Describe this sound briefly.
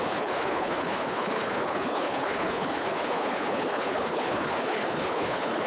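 River flowing steadily through a forest: an even, unbroken rush of moving water.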